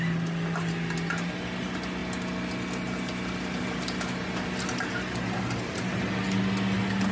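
Hex keys and hands working on a truck's air brake pedal valve assembly: scattered small metal clicks and taps, the sharpest just before the end. Under them runs a steady low drone that steps up in pitch twice.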